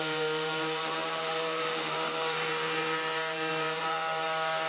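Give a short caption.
Handheld rotary tool with an abrasive cut-off disc running and cutting through the fiberglass fuselage nose of an RC jet.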